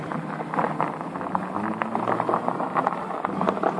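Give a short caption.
Crowd of people walking on a dirt and gravel road: dense, continuous crunching footsteps.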